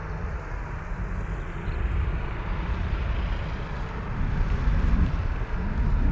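Distant Boeing 737-800 jet engines at low taxi power, a steady hiss, under uneven low rumble of wind buffeting the microphone that grows stronger in the second half.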